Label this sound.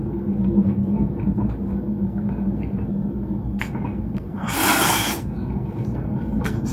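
noodle slurping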